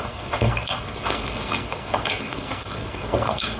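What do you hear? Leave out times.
Close-up mouth sounds of a person eating goat trotters (mutton paya) with rice: chewing and biting, with many short, irregular clicks and small crunches.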